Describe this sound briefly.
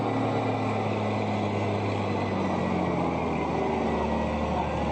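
Diesel engine of a tractor truck hauling an empty lowboy trailer up a steep hairpin, running steadily under load.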